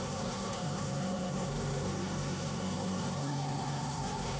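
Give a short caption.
Air-driven replica of Tesla's mechanical oscillator, a steel piston on a magnetic spring, running on low-pressure compressed air with a loud, steady pitched buzz.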